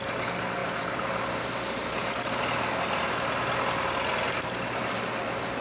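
Steady drone of dockside engines and machinery running during the unloading of a train car from a ship, with a constant mid-pitched whine and a few faint, sharp clicks.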